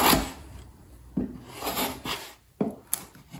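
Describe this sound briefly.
Hand plane shaving the edge of a laminated hardwood banjo neck blank.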